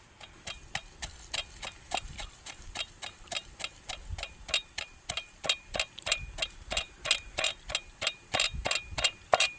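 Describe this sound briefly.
Wooden pestle pounding peanuts in a clay mortar.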